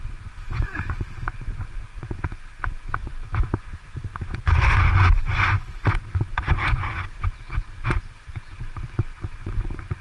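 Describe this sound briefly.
Bicycle rolling over a dirt and gravel road.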